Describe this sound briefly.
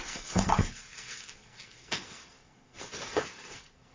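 Cellophane shrink-wrap crinkling and tearing as it is stripped off a trading-card hobby box, with irregular crackles and handling knocks.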